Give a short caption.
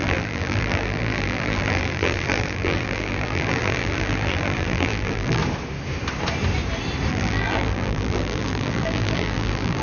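Passenger train running over the Pamban railway bridge, heard from an open carriage window: a loud, steady rumble of wheels on the rails with scattered irregular clicks.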